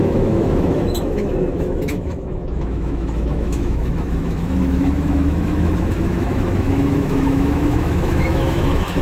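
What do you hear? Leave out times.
1980 Ford LN700 truck's 370 cubic-inch big-block Ford V8 running while the truck drives at low speed, heard from inside the cab.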